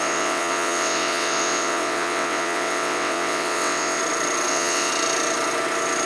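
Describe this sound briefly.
Lagun vertical milling machine running steadily, with a hum of several constant tones, as a fly cutter surfaces the gasket face of an aluminum panhead cylinder head.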